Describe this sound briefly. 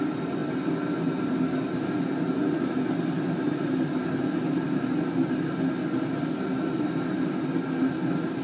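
Gas burner firing steadily into a homemade gas-cylinder furnace: a continuous low rumble.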